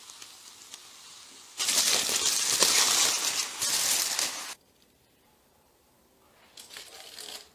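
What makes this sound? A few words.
aluminium foil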